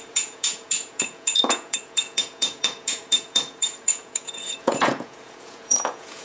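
Hammer striking the steel differential carrier of a 1987 Suzuki Samurai's rear axle: about twenty quick, ringing metal-on-metal blows at roughly five a second. They stop about four and a half seconds in, followed by a duller knock and a light clink.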